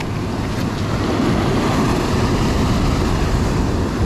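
Ocean swell surging and washing against a rock ledge, with wind buffeting the microphone.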